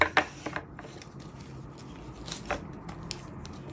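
Small jewellery packaging handled by hand: a thin plastic zip bag and a cardboard box giving a few scattered crinkles and light taps, a cluster near the start and a few more about two and a half to three and a half seconds in.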